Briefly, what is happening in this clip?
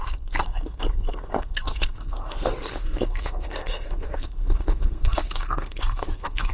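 A person biting and chewing crunchy fried food close to the microphone: a steady run of crisp crunches and chewing noises.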